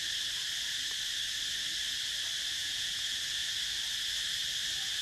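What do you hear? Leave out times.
Steady high-pitched drone of insects, even throughout.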